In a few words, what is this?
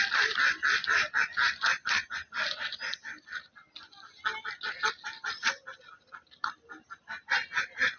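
puppy chewing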